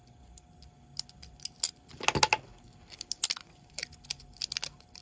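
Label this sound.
plastic wrapper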